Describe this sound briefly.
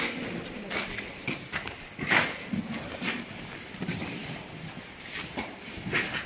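Footsteps on the hard floor of a concrete tunnel: a string of irregular knocks and scuffs, with faint voices in the background.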